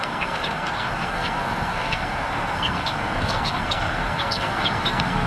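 Newly hatched bald eagle chick peeping: short high chirps, several a second, over a steady background hiss.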